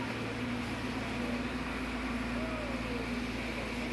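Steady low hum of a stationary Materfer Alerce diesel railcar idling, with faint chatter of people around it.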